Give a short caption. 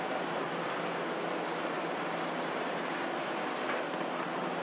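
Liebherr R960 demolition excavator's diesel engine running under load while its hydraulic crushing jaws bite and grind into reinforced concrete, a steady clattering grind of concrete and steel with a few sharper knocks.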